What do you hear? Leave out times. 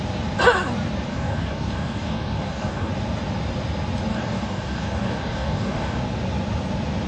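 Steady low rumble of airliner cabin noise.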